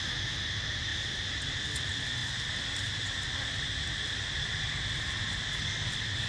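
Steady forest insect chorus, an unbroken high buzzing with two even pitches, over a low rumble.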